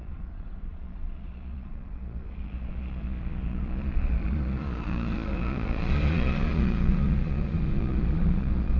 宜蘭市南津里, Yilan County - In the bottom of the track
In the bottom of the track, Traffic Sound, Birds, Trains traveling through
Sony PCM D50+ Soundman OKM II
Yilan County, Taiwan